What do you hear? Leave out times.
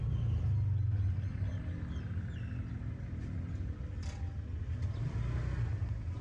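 Low, steady rumble of motor vehicle engines running nearby, like street traffic.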